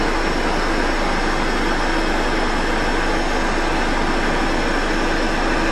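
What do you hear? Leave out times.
Electric air pump running steadily as it inflates an air mattress.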